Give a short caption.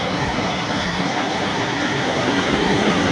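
Ocean surf breaking and washing up a sandy beach, a steady rushing wash.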